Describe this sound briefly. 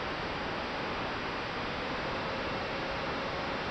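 Steady rush of airflow over a small RC plane in flight, picked up by its onboard camera's microphone. Under it a faint electric motor and propeller whine wavers slightly in pitch.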